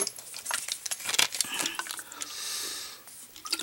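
A person taking a drink of water to ease a dry throat: clicks and clinks of the drinking vessel being handled, a brief soft hiss in the middle, and small mouth and swallowing sounds.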